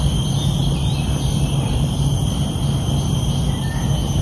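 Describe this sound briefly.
Garden ambience: insects trilling in a steady high-pitched drone of several held tones, with many short bird chirps and calls scattered through it, over a low steady background hum.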